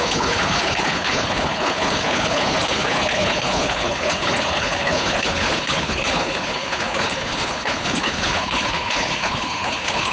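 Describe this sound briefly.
R142A subway train pulling into an elevated station.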